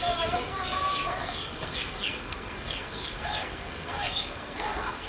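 Chickens peeping and clucking: a steady run of short, high, falling peeps, about two to three a second, with a few lower clucks now and then.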